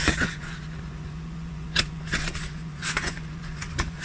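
Paper rustling as the pages of a softcover magazine are handled and turned: several short, soft rustles.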